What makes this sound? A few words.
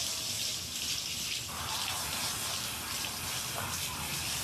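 hose spray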